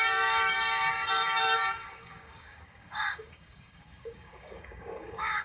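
Diesel locomotive horn of a departing Pakistan Railways ZCU-20, one steady multi-tone blast that stops about one and a half seconds in. Then two short crow caws.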